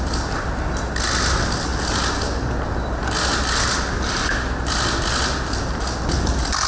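Camera shutters firing in rapid bursts of clicks, three bursts in all, the last and loudest starting near the end.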